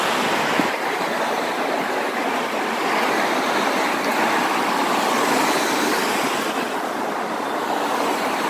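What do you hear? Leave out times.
City street traffic: cars passing close by, a steady rush of tyres and engines that swells gently as vehicles go by.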